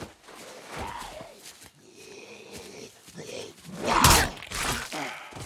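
Walker groans and grunts of a close-quarters struggle, uneven and pitched, with a loud sudden hit about three and a half seconds in.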